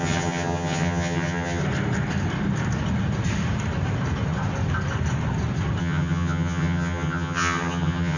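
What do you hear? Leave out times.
Steady heavy rumble of coal-loading machinery at a bulk carrier's hold, with scattered sharp cracks and clicks.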